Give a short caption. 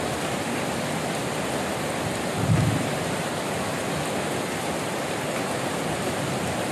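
Heavy rain falling steadily.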